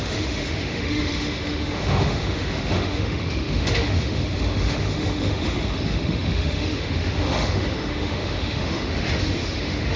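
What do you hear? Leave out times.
Freight train autorack cars rolling past close by: a steady rumble of steel wheels on rail, with wheel clicks now and then.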